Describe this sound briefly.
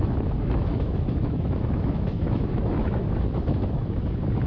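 Wind buffeting a microphone held out of a moving passenger train's window, over the steady rumble of the coach running along the track.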